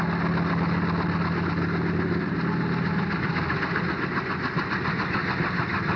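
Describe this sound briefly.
Kaman HOK-1 helicopter running, its Pratt & Whitney Wasp radial engine giving a steady hum.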